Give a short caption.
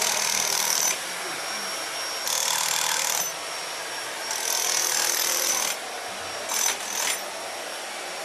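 Handheld electric rotary hammer with a chisel bit chipping concrete off a reinforced wall around steel rebar.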